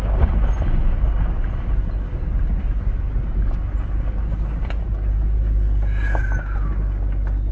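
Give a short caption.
2004 Range Rover HSE driving slowly on a dirt track: a steady low rumble of engine and tyres, with a few small knocks along the way.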